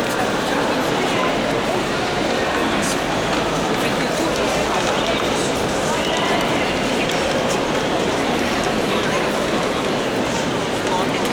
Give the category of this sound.
Soundscapes > Indoors